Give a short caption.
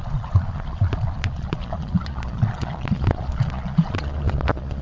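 Muffled underwater sound picked up by a camera held below the surface: a steady low rumble of moving water, with many scattered sharp clicks and crackles.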